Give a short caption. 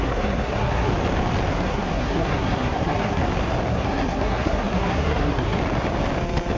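Shifter kart's two-stroke Honda 125 motocross engine at full race pace, its pitch climbing again and again as it pulls up through the gears.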